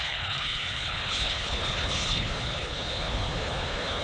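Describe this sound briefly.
Cessna 560XL Citation XLS's twin Pratt & Whitney Canada PW545 turbofans running at taxi power: a steady high whine over a low rumble.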